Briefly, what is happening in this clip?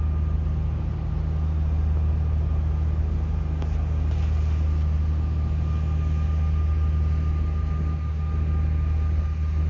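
Steady low engine drone with a faint high whine, heard aboard a car ferry underway.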